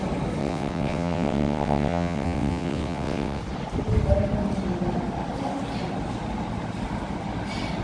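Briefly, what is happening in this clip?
Berlin U-Bahn IK-series trains moving through the station: the electric traction drive whines in several tones that glide up and down in pitch over a steady wheel-on-rail rumble, with a few heavy thumps.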